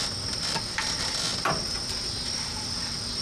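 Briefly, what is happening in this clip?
Steady high-pitched trilling of crickets throughout.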